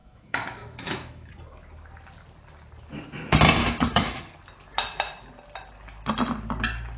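Cookware lids clanking on pots on a gas stove, as an aluminium lid is set on a pot and a glass lid is lifted off a pan. It is a run of separate clanks, the loudest about three and a half seconds in.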